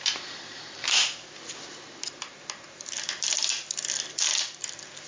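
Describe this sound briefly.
Irregular sharp metallic clicks and clinks as a key is worked in and withdrawn from a Medeco Original cylinder and the lock and tools are handled.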